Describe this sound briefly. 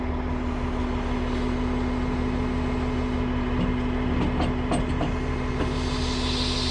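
Heavy wrecker's engine running steadily, with a steady whine from its hydraulics as the underlift lowers the lifted front of a pickup tow truck.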